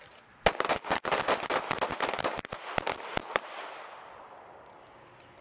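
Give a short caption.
A line of handguns firing together in a rapid, ragged volley.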